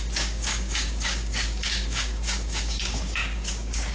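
Pepper mill being twisted to grind pepper in quick, even crunching strokes, about four a second, stopping shortly before the end.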